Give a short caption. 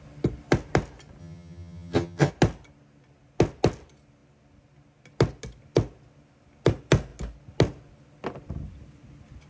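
Sharp knocks and taps on hard objects, some single and some in quick pairs or small clusters.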